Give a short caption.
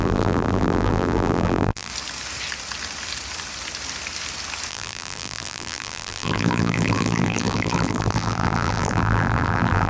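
Water trickling and splashing in a shallow concrete irrigation ditch, mixed with wind on the microphone.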